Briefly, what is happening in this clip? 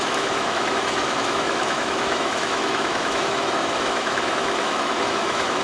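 Steady hum and hiss with a few constant tones and no change throughout. The footage is silent film, so this is running noise from the transfer, not sound from the scene.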